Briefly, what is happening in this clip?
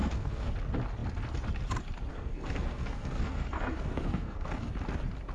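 Electric mountain bike rolling fast down a dirt singletrack: a steady rumble of wind on the microphone and tyres on the trail, broken by a few sharp knocks as the wheels hit roots and bumps.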